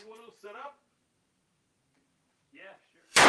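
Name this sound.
rifle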